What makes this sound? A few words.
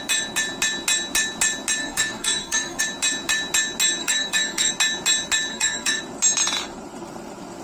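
hammer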